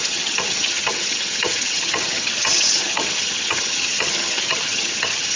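Lamb rump sizzling in foaming butter in a frying pan as a metal spoon bastes it, the spoon clicking against the pan about twice a second. A brief louder hiss about halfway through.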